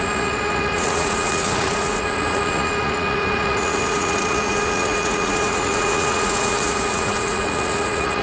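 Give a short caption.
Electric motor and propeller of a Firstar 2000 RC plane running at a steady throttle, heard from the plane's onboard camera: a constant whine with a high buzzing edge, over wind rush on the microphone.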